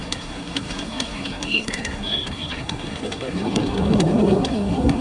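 Steady roar and rumble of a thunderstorm, which the chasers hear as hail roar. The rumble swells about three and a half seconds in, with scattered light ticks and a few short high chirps over it.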